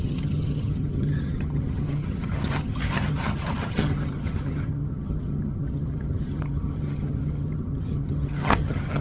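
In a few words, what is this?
fishing reel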